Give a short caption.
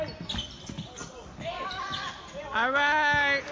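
A basketball bouncing on a hardwood gym floor during play, with scattered sharp knocks.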